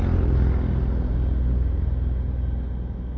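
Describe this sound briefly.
Motor vehicles passing by on the road one after another.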